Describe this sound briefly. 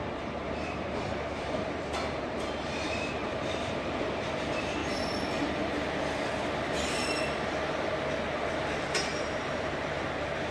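Passenger train of Indian Railways coaches running through a station behind an electric locomotive: a steady rumble of wheels on rail.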